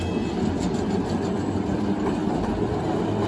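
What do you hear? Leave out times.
Open trolley car 1758 running past on the track, its wheels rumbling and clattering over the rails.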